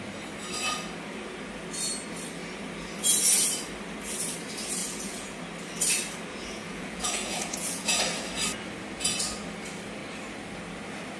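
Laptop keys being pressed: about ten short, sharp clicks at irregular intervals, the loudest a quick double clack about three and a half seconds in, over a steady low hum.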